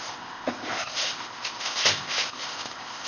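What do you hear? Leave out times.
Irregular rustling with scattered light knocks and clicks, from shopping bags and packs of goods being handled and carried in from the car.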